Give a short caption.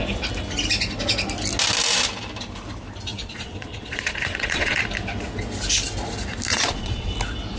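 Candy-coated chocolate buttons and small plastic candy pieces handled on a tabletop: scattered clicks, taps and short rattles.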